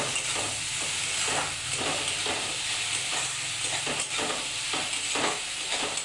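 Onion-tomato masala sizzling in oil in a metal kadai while a spatula stirs and scrapes the pan in quick, regular strokes. The masala is at the frying stage where the oil has separated.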